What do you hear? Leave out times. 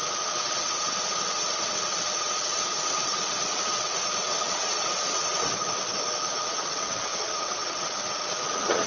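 Canister vacuum cleaner running steadily: a high whine over an even hiss.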